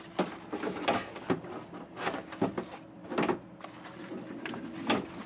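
A metal power window regulator assembly, with its cables, knocking and rattling against the inside of a pickup door as it is worked into the door cavity: a series of irregular sharp clanks and scrapes.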